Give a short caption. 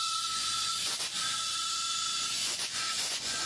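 Steady hiss of steam from the standing steam locomotive Reading 2102, with a thin whistling tone that drops out and returns several times and scattered short clicks.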